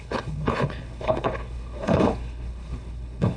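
Handling noises of a small cardboard box and scissors on a wooden shelf: scattered light knocks and clicks, with one louder knock about one and a half seconds in and a quick run of small knocks near the end.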